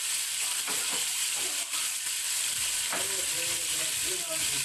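Pork pieces frying in hot oil in an aluminium pressure-cooker pot, a steady sizzle.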